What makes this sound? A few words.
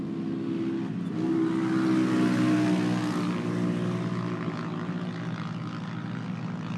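UTV engine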